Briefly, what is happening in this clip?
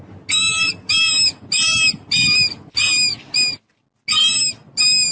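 Mice squeaking.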